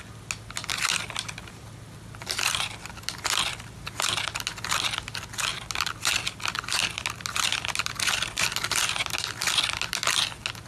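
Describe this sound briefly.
A Norwegian Forest Cat biting and clawing at a plastic pinwheel toy.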